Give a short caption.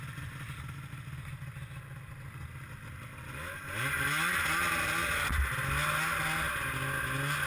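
Ski-Doo MXZ 670 snowmobile's two-stroke twin engine with an aftermarket Walker exhaust can.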